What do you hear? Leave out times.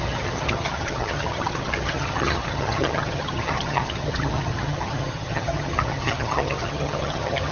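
Lake water lapping and trickling at the water's edge, a steady wash full of small splashes and drips.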